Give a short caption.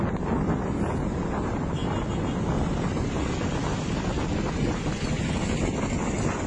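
Steady road and engine noise from a moving vehicle, with wind buffeting the microphone.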